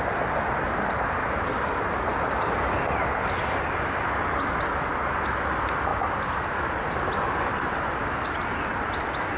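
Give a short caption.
Outdoor ambience: a steady low hiss with faint, scattered bird calls.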